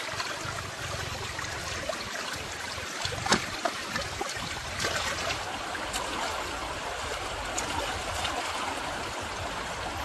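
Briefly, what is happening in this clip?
Shallow rocky stream flowing and trickling steadily.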